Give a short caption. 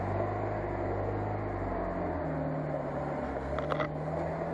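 UAZ-469 off-roader's engine revving up and down repeatedly as it drives through deep mud ruts.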